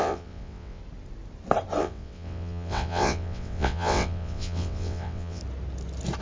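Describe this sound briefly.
Chef's knife dicing raw lamb heart on a stone slab.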